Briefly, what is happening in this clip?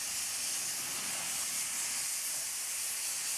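0-6-0 steam locomotive pulling away.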